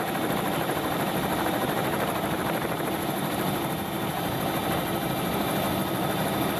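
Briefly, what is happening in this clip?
Steady helicopter engine and rotor noise, heard from aboard the aircraft.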